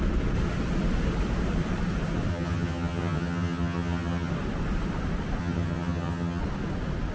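Steady background noise inside a large shopping mall: an even hiss with no distinct events.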